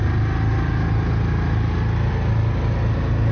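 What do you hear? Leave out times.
Side-by-side utility vehicle's engine running steadily as it drives slowly over grass, a constant low hum.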